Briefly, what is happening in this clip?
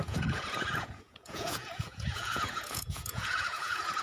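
Cloth of a sleeve rubbing and rustling against the microphone, with uneven low thumps from handling.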